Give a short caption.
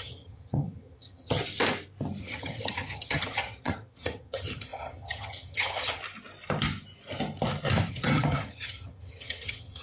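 Screwdriver working the screws of a plastic steam iron housing, and the housing being handled and lifted off its metal soleplate: many irregular clicks, scrapes and rattles of hard plastic and metal.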